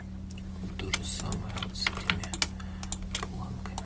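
Computer keyboard keys and mouse buttons clicking irregularly, most densely in the middle, over a steady low hum.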